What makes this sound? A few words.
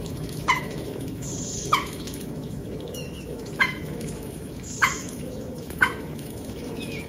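bird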